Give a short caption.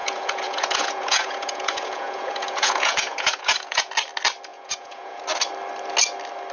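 Hand tools working on the car's underside, many quick irregular clicks, taps and clinks of metal on metal over a steady workshop hum.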